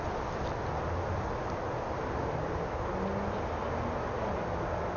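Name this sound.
outdoor ambience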